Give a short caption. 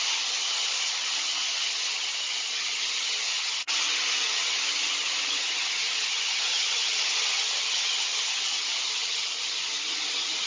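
Model Shinkansen trains running on a plastic elevated slab-track viaduct: a steady rolling hiss with a faint motor hum that comes and goes as the trains pass.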